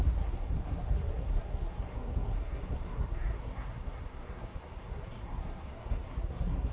Three Pines Rd., Bear Lake, MI, USA - November Breeze and Ducks
Breezy evening, just as wind is starting to kick up for the night. Geese very high overhead, and ducks some distance out from the north shore. As heard from the top of steps leading down to water's edge. Stereo mic (Audio-Technica, AT-822), recorded via Sony MD (MZ-NF810).
November 2015